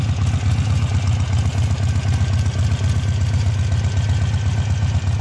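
Harley-Davidson motorcycle's V-twin engine idling, loud and steady, heard close to its chrome exhaust pipes.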